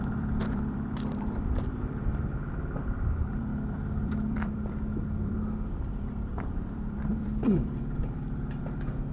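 Diesel engine of a JCB telehandler idling with a steady hum that slowly fades, with a few light clicks over it.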